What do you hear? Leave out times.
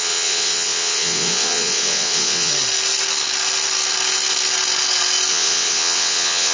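Angle grinder with an abrasive cutting disc cutting through a motorcycle's steel rear rack: a steady high whine over a harsh grinding hiss.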